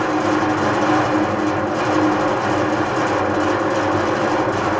Bd Pierre-Paul Riquet, Toulouse, France - metalic vibration 01
ventilation system metalic vibration
Capatation : ZOOMh4n + AKG C411PP
Occitanie, France métropolitaine, France